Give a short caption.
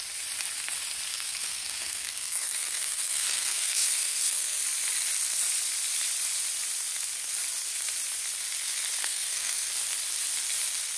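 Meat frying in oil on a hot stainless steel griddle over a wood stove, a steady high sizzle that sets in suddenly as the first piece goes on and grows louder as more pieces are added, with a few sharp clicks of metal tongs.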